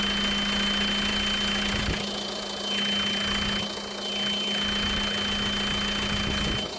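Engine of a 2001 Hyundai Mighty rollback car carrier running steadily, with a constant low hum and a thin high whine, and a single knock about one and a half seconds in.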